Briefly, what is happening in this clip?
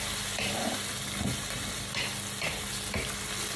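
Bacon, onion and tomato frying and sizzling in a wok.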